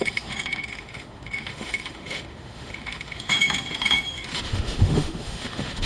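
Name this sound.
fishing rod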